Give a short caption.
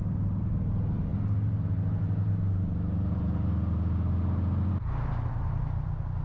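Mitsubishi Lancer Evolution X's turbocharged four-cylinder, with aftermarket exhaust, running at a steady cruise, heard from inside the cabin as a low drone.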